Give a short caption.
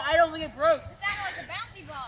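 Children's excited voices.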